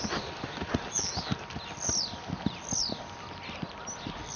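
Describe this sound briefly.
Hoofbeats of a Friesian horse trotting under a rider on a soft sand arena, a faint, uneven run of dull thuds.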